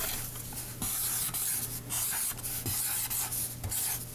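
Marker writing on a surface: faint scratchy strokes in several short spurts.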